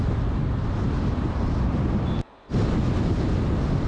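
Steady low rumble of a car's road and wind noise at highway speed. It cuts out abruptly for a fraction of a second about two and a half seconds in, then resumes.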